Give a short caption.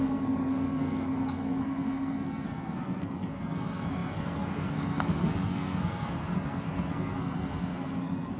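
Hyundai 220LC crawler excavator's diesel engine running steadily under load as it digs the hillside, with a few knocks of the bucket on rock and soil.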